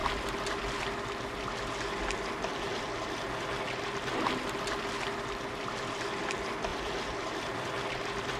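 Steady rushing outdoor background noise with a faint, even hum under it. A few light clinks come through it, from a metal spoon against the steel spice cups and tray.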